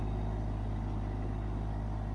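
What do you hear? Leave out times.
Massey Ferguson GC1710 compact tractor's diesel engine running steadily.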